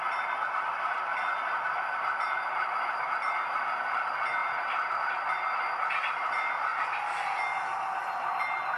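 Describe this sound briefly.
LokSound sound decoder in a ScaleTrains HO scale GE C39-8 model diesel locomotive, playing its diesel engine sound steadily through the model's small speaker as the train moves slowly. Faint clicks from the model's wheels on the track come and go over it.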